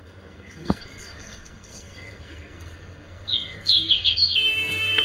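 Small birds chirping: a few faint chirps, then a run of loud, quick chirps about three seconds in, followed by a steady high note near the end. A single click about half a second in.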